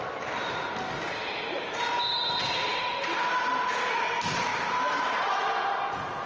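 A series of echoing thuds of a volleyball hitting the sports-hall floor, under loud shouting voices of players and spectators ringing round the hall.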